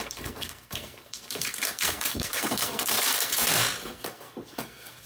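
Handling noise from the recording phone as it is gripped and swung about: a rapid, irregular clatter of taps, knocks and rustles, loudest about three and a half seconds in.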